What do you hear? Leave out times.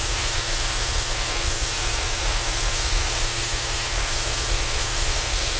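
Loud, steady static hiss, even across all pitches, with a steady low hum underneath; it does not change.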